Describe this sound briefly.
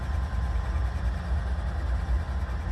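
Norfolk Southern diesel-electric locomotives' engines running with a steady deep rumble as the units creep by at low speed, a faint steady whine underneath.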